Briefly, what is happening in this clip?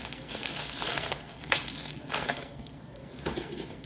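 Packaging crinkling and rustling as a mailed package is opened and unwrapped.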